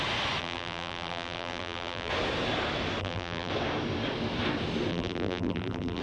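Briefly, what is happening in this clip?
Jet airliner engines at takeoff thrust.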